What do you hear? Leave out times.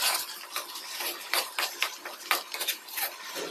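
Steel ladle scraping and clinking against a non-stick pan while stirring a thick mango barfi mixture, in irregular strokes with longer runs of scraping.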